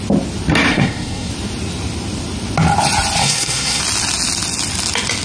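Asafoetida and mustard seeds sizzling in hot sesame oil in a kadhai for a tadka, with a few sharp clicks and knocks. About three seconds in, the mango pickle is scraped into the oil off a slotted spoon, and the sizzle grows louder and higher.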